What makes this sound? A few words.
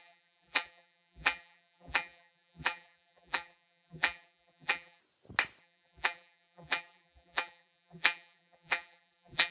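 hammer on anvil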